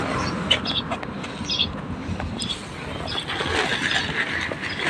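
Small birds chirping faintly, a few short high chirps with a patch of denser chatter later on, and one sharp click just under a second in.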